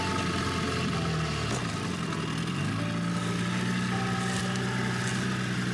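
Motorboat engine running, its note dipping briefly and then settling into a steady higher pitch about halfway through.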